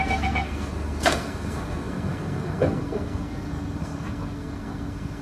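SMRT C151A train door-closing chime beeping rapidly, stopping about half a second in. The sliding doors then shut with a sharp knock, a second, smaller knock follows a moment later, and a steady low hum from the train sets in.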